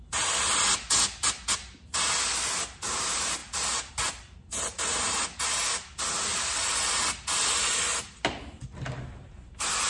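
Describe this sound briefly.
A cheap pen-style airbrush spraying thinned paint in many short on-off bursts, the air hiss starting and stopping each time the trigger is pressed and released, for light strokes of paint.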